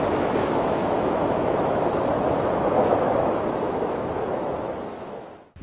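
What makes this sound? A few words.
wind and surf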